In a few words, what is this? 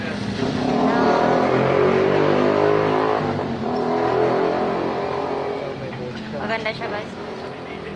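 vehicle engine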